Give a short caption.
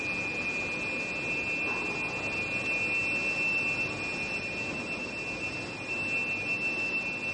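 Steel plate induction reheating line running: steady industrial noise with a high, steady whine from the energised induction coils.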